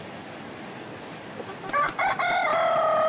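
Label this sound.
rooster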